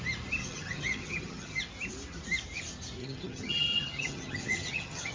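Caged birds chirping: a run of short rising-and-falling chirps, two or three a second, with one louder, harsher call about three and a half seconds in, over a steady low rumble.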